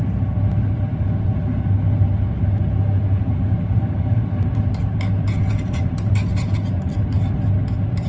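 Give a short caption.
Metal spoon clinking and scraping against a stainless steel frying pan as caper sauce is spooned out, in clusters of light clicks over a steady low hum.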